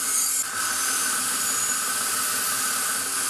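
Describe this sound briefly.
Motor-driven wire brush wheel scrubbing the metal of an old blowtorch: a harsh, steady scratching over the wheel's whine.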